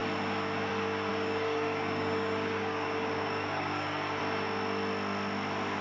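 Automotech AS-235SBE two-post car lift's single-phase electric hydraulic power unit running steadily, pumping oil into its twin rams to raise the empty arms and carriages. It makes a steady hum over a whirring noise.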